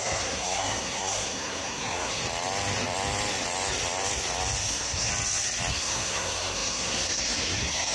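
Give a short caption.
Gas string trimmer (weed eater) at some distance, its engine revving up and down again and again as it cuts.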